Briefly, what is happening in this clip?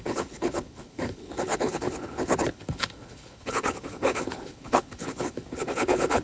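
Steel medium italic nib of a Conid Bulkfiller Regular fountain pen writing on notebook paper: faint scratching in runs of short strokes, with brief pauses between words.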